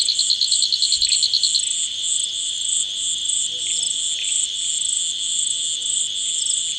Koforidua, Ghana - Suburban Ghana Soundscapes 2
A part of field recordings for soundscape ecology research and exhibition.
Rhythms and variations of vocal intensities of species in sound.
Recording format AB with Rode M5 MP into ZOOM F4.
Date: 19.04.2022.
Time: Between 10 and 12 PM.
New Juaben South Municipal District, Eastern Region, Ghana